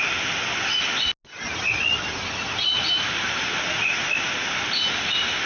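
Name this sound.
birds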